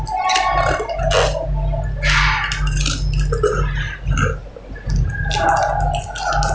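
Glass laboratory apparatus, a beaker with a funnel and test tube, being handled on a table: scattered small taps, scrapes and clinks over a steady low hum.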